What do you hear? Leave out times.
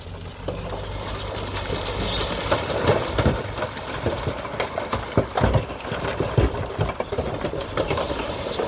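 Dump truck unloading rock.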